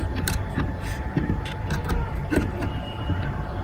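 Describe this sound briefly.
Small metal clicks and ticks of a hex key and a slotted metal shaft coupling being handled while the coupling's set screw is tightened on a model turbojet's shaft.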